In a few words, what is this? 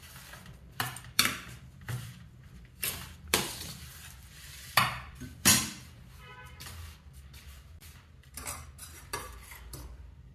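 steel bowl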